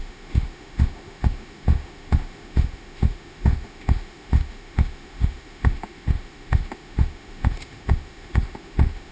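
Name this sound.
footsteps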